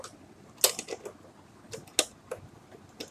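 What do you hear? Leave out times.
Irregular sharp metallic clicks and taps of pliers working a nut tight on the earth-wire connection inside a sheet-metal fluorescent light fitting.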